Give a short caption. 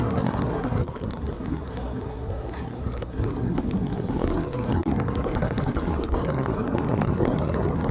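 Car driving on a highway, heard from inside the cabin.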